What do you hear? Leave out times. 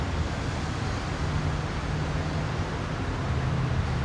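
Steady outdoor background noise: a low hum of road traffic under an even hiss.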